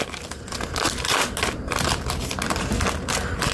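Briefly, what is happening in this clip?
Foil wrapper of a trading card pack crinkling and crackling in the hands as it is opened and the cards are pulled out, in irregular rustles.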